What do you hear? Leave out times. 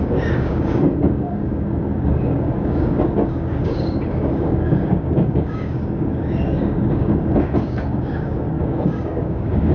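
A Tadami Line diesel railcar running, heard from on board: a steady engine drone with wheel-on-rail rumble and scattered light clicks from the track.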